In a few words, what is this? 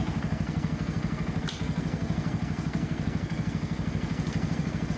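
motorcycle engine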